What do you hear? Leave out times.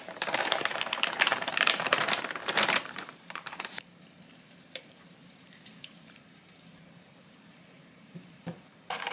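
A run of kitchen sounds.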